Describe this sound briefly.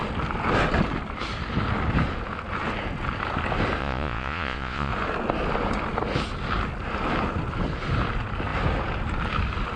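Hardtail mountain bike riding over a rough trail: steady tyre and rolling noise with frequent knocks and rattles from the bike, and wind buffeting the microphone.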